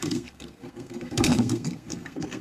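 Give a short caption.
Two golden stag beetles (Odontolabis cuvera) fighting: their hard mandibles and shells clicking, cracking and scraping against each other and the wooden log, a dense rapid crackle over a continuous low rattle.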